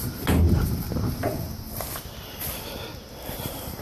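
A single heavy thump on the horse trailer's body about half a second in, ringing briefly, followed by faint scuffing and small knocks.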